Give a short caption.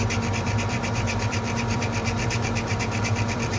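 A small hand tool filing a thin white plastic part in rapid, short, even strokes.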